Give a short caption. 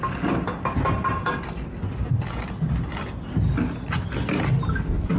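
Bricklaying at close range: a steel trowel scraping and tapping, and bricks being pressed and knocked down into a bed of mortar.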